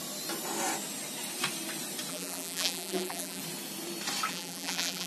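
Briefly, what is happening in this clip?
Hot oil sizzling steadily in a kadhai as rice kurkure deep-fry, with scattered clinks and knocks of a metal slotted spoon against the pan.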